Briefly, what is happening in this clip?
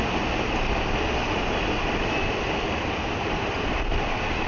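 Empty intermodal well cars of a freight train rolling past close by: a steady loud rumble and rattle of wheels on rail, with high wheel squeal coming and going above it.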